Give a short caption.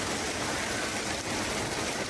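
Heavy rain pouring steadily, with low thunder rumbling now and then.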